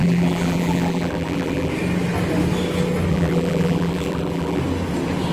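A steady, low engine drone with an even hum, with no change in pitch.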